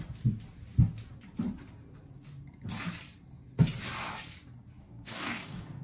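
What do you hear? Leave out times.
Water from a garden hose spraying onto a wet concrete floor as a steady rush.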